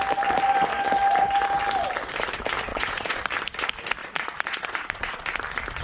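Audience applauding, dense and irregular clapping from many hands. One long held whoop from someone in the crowd rides over the clapping and stops about one and a half seconds in.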